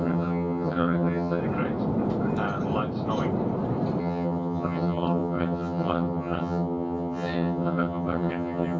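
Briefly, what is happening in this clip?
Steady cabin noise of an Airbus A350-900 airliner in flight, heard from inside the cabin, with faint indistinct voices behind it.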